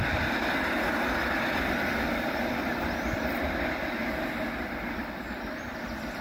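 A passenger train running away down the line: the rumble of its wheels on the rails fades steadily into the distance, with the electric locomotive at the tail nearest.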